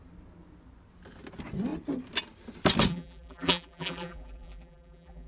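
A burst of knocks, clacks and rattles from objects being handled, lasting about three seconds and loudest in the middle, with a faint low hum underneath.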